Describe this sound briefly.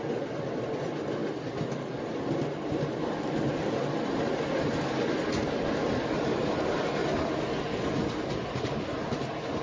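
Miniature railway steam train pulling away and gathering speed.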